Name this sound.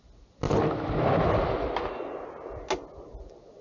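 rifle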